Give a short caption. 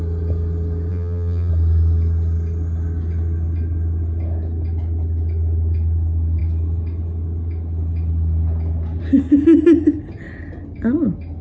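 Compact utility tractor's engine running steadily as it plows snow, heard through a house window as a low hum.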